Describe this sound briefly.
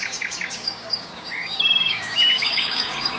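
Songbirds chirping and twittering in quick trills, rapid repeated notes and short glides, with a few briefly held whistled notes.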